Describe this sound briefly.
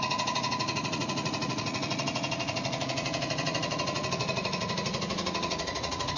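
Block surfacing machine decking a Nissan RB30 cylinder block.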